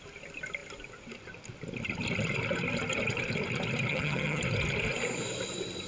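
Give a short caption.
Scuba regulator breathing heard underwater.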